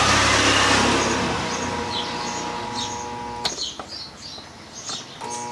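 Truper centrifugal water pump's electric motor humming on power without getting going, because the pump is stuck. A rushing noise comes first, then the steady hum, which cuts off with a click about halfway through and comes back in short bursts near the end. Birds chirp throughout.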